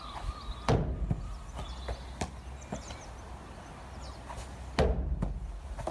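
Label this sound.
rugby ball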